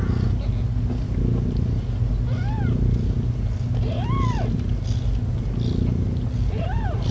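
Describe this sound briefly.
Newborn kittens mewing.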